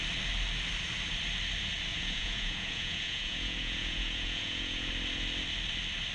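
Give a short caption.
Dirt bike engine running under way, mostly buried under heavy wind rush and road noise on the microphone.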